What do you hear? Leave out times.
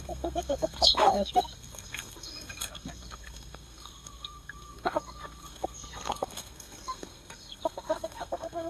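Hens and roosters clucking in short calls around a dish of chicks, with many short sharp taps mixed in as beaks peck at the dish.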